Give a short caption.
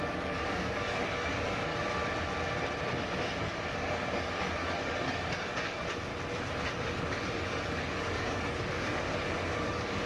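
X class diesel-electric locomotive's engine running steadily, heard from inside its cab, with a few steady tones held over the noise as the locomotive rolls slowly along the track.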